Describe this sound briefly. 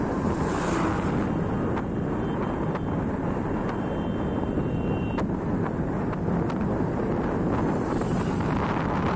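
Wind rushing over the microphone of a moving scooter at highway speed, a loud, steady rush.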